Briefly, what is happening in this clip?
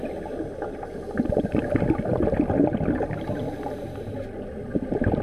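Scuba breathing heard underwater.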